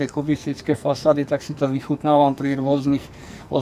Trhovisko Zilinska
Unedited recording of a talk about local neighbourhood.
Bratislava, Slovakia, 13 June 2014, ~21:00